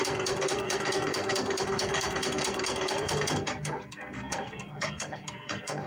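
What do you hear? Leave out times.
Janome Memory Craft computerized embroidery machine stitching a design: a fast, even run of needle strokes over a steady motor whine.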